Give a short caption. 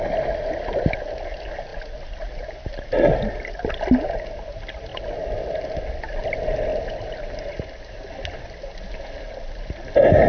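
Water moving around a submerged camera.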